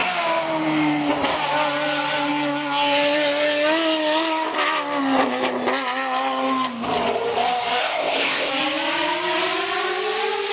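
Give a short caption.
Ferrari 360 N-GT race car's Michelotto-tuned 3.6-litre F131 V8, naturally aspirated, revving high and hard, the pitch climbing and dropping again and again through gear changes.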